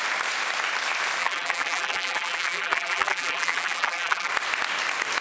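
Audience applauding steadily: a dense, even clatter of many hands clapping at the end of a speech.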